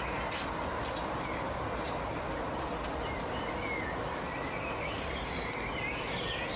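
European goldfinches giving short, thin twittering calls, more of them in the second half and busiest about six and a half seconds in, over a steady background hiss.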